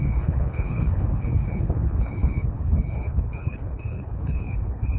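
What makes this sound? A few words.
variometer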